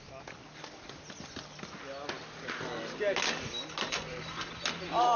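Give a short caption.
Sharp clacks and knocks of inline skates landing on and coming off a metal handrail and paving as a skater tries a rail trick, repeated several times.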